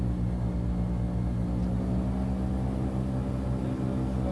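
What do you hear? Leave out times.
Airboat engine and air propeller running at a steady cruising speed, a loud, even drone with no change in pitch.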